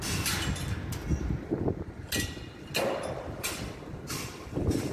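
Construction site noise: a steady low machinery rumble with irregular sharp metallic knocks and bangs, about one a second.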